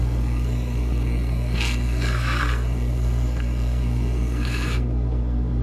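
Handheld milk frother whisking collagen powder into a mug of coffee, over a steady low hum, with a few short scraping sounds. A sharp click comes near the end.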